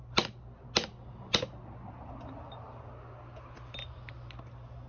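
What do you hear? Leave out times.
Sharp metal-on-metal hammer blows on the U-joint yoke of a 2004 Jeep Wrangler TJ rear driveshaft, knocking the old U-joint's bearing caps and clips loose.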